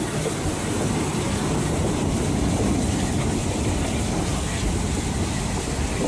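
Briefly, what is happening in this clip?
Bulleid West Country class 4-6-2 steam locomotive 'Taw Valley' and its coaches rolling past at close range.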